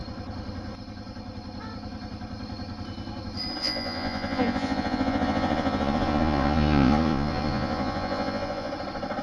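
Auto-rickshaw's small engine running with a rapid, even beat, growing louder about three and a half seconds in as it pulls away, then fading toward the end.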